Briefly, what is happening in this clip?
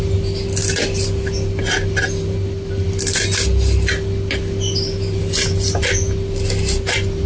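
Kitchen knife slicing bird's eye chillies on a wooden cutting board: irregular crisp cuts and taps of the blade on the board.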